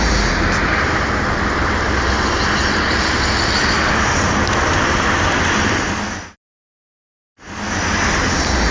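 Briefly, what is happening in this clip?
Steady hiss and rumble of distant city traffic, with no distinct blasts.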